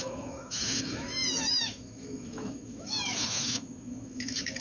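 A WD-40 aerosol can spraying in two short hissing bursts, about a second in and again past three seconds, with a cat meowing several times in between. A few light clicks follow near the end.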